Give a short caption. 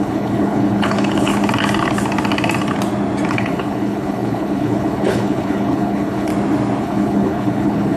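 Pasta roller machine running with a steady mechanical hum as sheets of dough are fed through its steel rollers.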